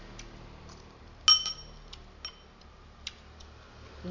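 Metal spoon clinking against a glass bowl: one loud ringing clink about one and a half seconds in, then a few lighter taps.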